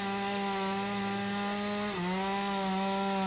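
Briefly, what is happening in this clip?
Proquip MS 5800 two-stroke chainsaw opened up to full throttle and sawing into a tamarind trunk, its pitch sagging briefly several times as the chain loads in the cut.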